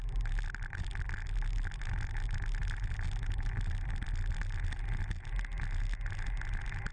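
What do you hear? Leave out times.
Steady wind buffeting and road rumble from riding a bicycle along a gravel road, heard through an action camera's microphone; a heavy low rumble runs unbroken throughout.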